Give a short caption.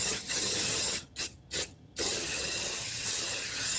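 Aerosol enamel spray-paint can spraying.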